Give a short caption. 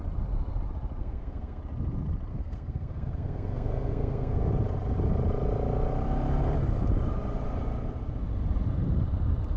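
Bajaj Pulsar RS200 single-cylinder motorcycle running along the road, with wind and road noise.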